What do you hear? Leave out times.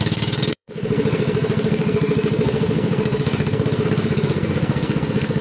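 Motorized outrigger boat's engine running steadily at a constant speed.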